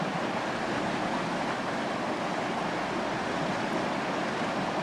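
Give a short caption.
Fast mountain creek rushing steadily over rocks in white water.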